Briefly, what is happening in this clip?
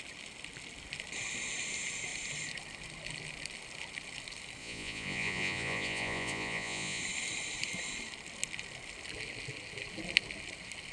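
Scuba diver breathing through a regulator underwater.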